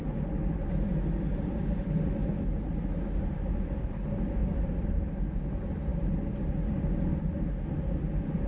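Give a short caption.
Steady wind rush on an action camera's microphone, with road-bike tyres hissing on wet asphalt as the camera moves with a pack of cyclists.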